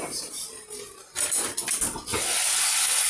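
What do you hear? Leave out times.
A few knife strokes and knocks on a plastic cutting board.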